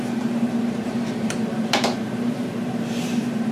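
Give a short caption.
Water sloshing and splashing in a plastic tub as a whole raw octopus is lifted and dunked, over a steady hum of kitchen machinery.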